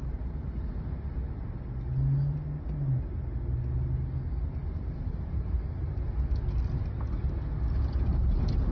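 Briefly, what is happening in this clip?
Box-body Chevrolet Caprice driving, heard inside the cabin: a steady low rumble of engine and road noise.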